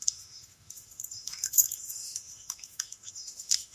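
Wet hand patting a ball of cooked bajra (pearl millet) dough flat on a damp cotton cloth: a run of soft, irregular wet taps and squishes.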